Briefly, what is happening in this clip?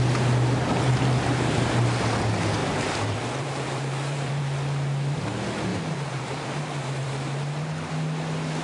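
Jet boat engine running hard through whitewater rapids, a steady low drone that briefly rises in pitch and drops back several times, over the loud rush of the rapid's breaking waves.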